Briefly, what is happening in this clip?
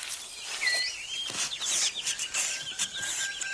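Rainforest ambience. Short whistled bird calls repeat, and dry rustles and snaps of leaves and twigs come in between them as a six-plumed bird of paradise clears leaf litter from its display court.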